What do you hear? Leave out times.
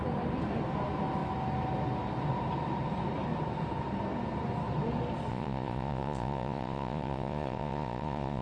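Interior running noise of an SMRT C151 Kawasaki Heavy Industries metro train at speed: a steady rumble of wheels on rail with a faint whine from the traction motors.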